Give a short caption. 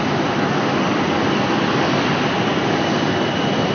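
Airbus A320's twin jet engines running at low taxi power as the airliner taxis past.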